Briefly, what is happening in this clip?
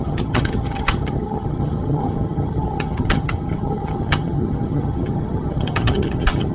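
Scattered light clicks and taps at irregular intervals, about a dozen in all, over a steady background hum.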